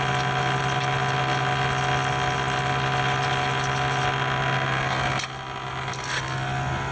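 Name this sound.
sprayer pump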